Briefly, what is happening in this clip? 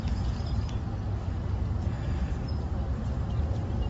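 Wind buffeting the microphone as a low, uneven rumble, with faint, scattered high bird chirps.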